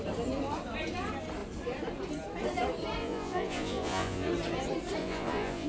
Rambouillet, France - Skating rink
the waiting room of a small skating rink. It's completely crowded.